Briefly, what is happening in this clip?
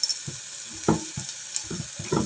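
Onion-tomato masala sizzling in oil in a pan on a gas stove, a steady hiss, with scattered knocks and scrapes of a spoon stirring and tapping against the pan.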